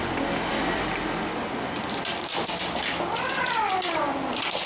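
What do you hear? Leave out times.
Domestic cat yowling in a standoff.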